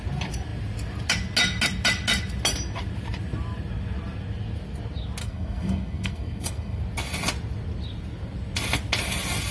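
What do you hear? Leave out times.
Repair work on a dough mixer's steel hook.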